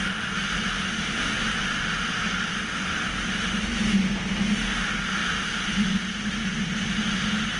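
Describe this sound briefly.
Dirt bike engine running steadily under way on a sandy track, heard from a camera mounted on the bike.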